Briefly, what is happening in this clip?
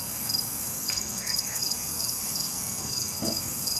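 Crickets and other insects chirping: a steady high trill.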